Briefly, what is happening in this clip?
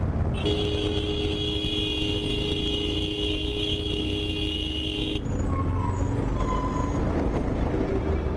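Road traffic heard from a slow-moving motorcycle in heavy city traffic.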